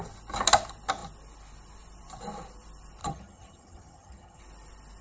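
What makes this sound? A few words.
loom bands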